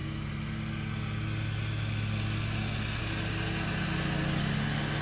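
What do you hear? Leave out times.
Stand-on mower engine running steadily, its level dipping and swelling as the machine works through the leaves.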